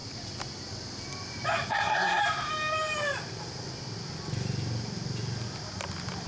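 A rooster crowing once, a loud call of about a second and a half that drops in pitch at its end, over a steady outdoor background with a low rumble.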